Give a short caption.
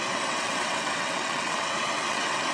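Gas blowtorch burning steadily, its flame played on a steel knife blade to heat it: a constant rushing noise.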